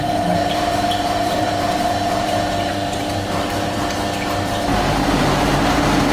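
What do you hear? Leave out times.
Frozen drink (slush) machine running with a steady, even hum.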